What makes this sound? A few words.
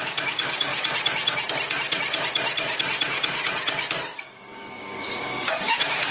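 forging hammer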